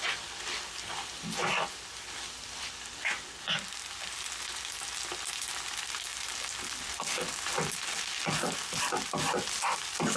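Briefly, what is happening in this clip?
Fried rice sizzling steadily in a non-stick frying pan while a wooden spatula stirs it.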